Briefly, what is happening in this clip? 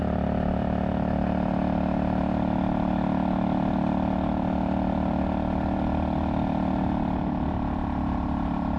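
Tillotson 225 cc single-cylinder four-stroke engine on a Trailmaster MB200X minibike running at steady cruising revs.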